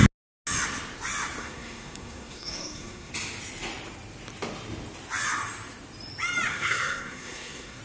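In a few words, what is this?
crow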